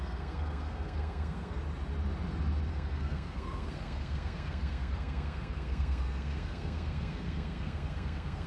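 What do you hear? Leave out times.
Excavator diesel engine running steadily with a low hum.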